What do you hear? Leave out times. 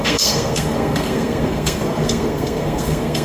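A siren holds one pitch.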